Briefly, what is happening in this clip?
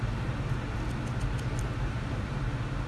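Steady low background hum.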